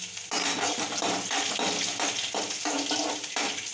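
Crushed garlic frying in hot oil in an aluminium kadai, stirred with a spoon that scrapes against the pan in quick irregular strokes over the sizzle, then dying down near the end.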